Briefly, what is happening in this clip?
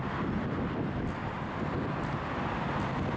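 Boeing 777 jet engines producing a loud, steady roar, with wind buffeting the microphone.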